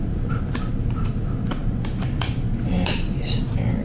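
Trading cards being sorted by hand: light clicks and taps of card edges flicking and cards being set down on stacks, with one sharper click about three seconds in, over a low steady room hum.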